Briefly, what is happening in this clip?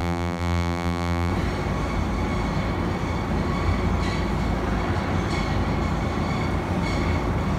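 Otis traction elevator car travelling in its hoistway toward the landing, heard through the closed doors as a steady low rumble with a faint high tone above it.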